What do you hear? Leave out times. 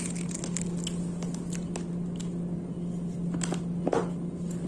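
Raw rice grains being crunched between the teeth: a scattered run of small sharp cracks and clicks.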